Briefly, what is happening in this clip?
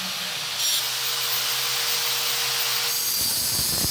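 Angle grinder with a cutting disc running and cutting ceramic tile.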